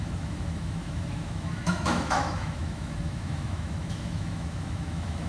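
Steady low rumble of commercial kitchen equipment, with a short clatter of metal pans and utensils about two seconds in.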